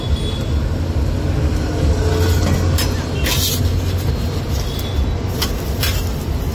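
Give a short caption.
A metal spatula scraping and clicking on a large flat iron griddle a handful of times, with a steady low rumble in the background.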